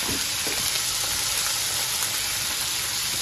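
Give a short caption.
Hot oil sizzling steadily as a chicken mince patty shallow-fries in a non-stick pan and fresh-cut chips deep-fry in a pan of bubbling oil beside it.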